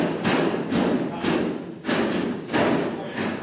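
Hand-pulled noodle dough being slapped onto steel worktables while it is stretched: a quick run of thuds, about three a second, that dies away about two and a half seconds in.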